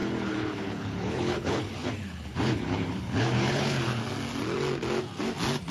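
Monster truck engines revving hard as the trucks race, the pitch rising and falling several times, with a run of quick throttle blips near the end.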